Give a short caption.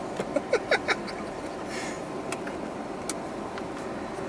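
Steady hum of a car idling, heard from inside its cabin.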